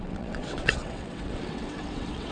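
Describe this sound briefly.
Bicycle riding along: a steady low rumble of tyres and wind, with scattered sharp clicks and rattles from the bike.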